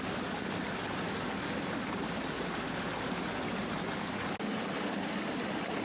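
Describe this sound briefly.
Shallow rocky stream running over boulders: a steady rush of water.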